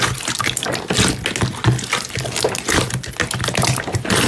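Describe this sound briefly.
Hands squishing and kneading slime in a plastic tub.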